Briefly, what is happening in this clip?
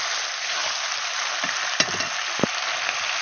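Buffalo meat frying in oil in a metal karahi, sizzling steadily, with a few sharp clicks of a metal spoon scraping and knocking the pan as the meat is stirred.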